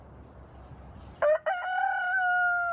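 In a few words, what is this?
rooster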